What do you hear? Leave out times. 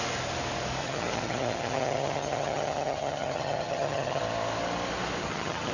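Bugatti Veyron's W16 engine running steadily at idle.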